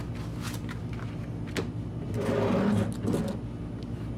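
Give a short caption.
Handling noise of a metal bait mould and its clamps on a wooden table: a few sharp clicks and knocks.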